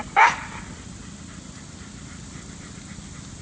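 A dog barks once, a single short, loud bark about half a second in.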